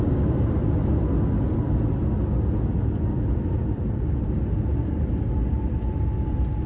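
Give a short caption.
Inside a jet airliner's cabin as it rolls along the ground after landing: a loud steady rumble of the engines and wheels, with a thin whine slowly falling in pitch as the aircraft slows.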